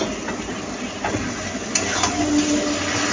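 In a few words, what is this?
spatula stirring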